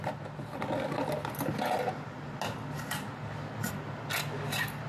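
Bangles being handled and taken out of their set, clicking and clinking against each other at irregular moments, over a low steady hum.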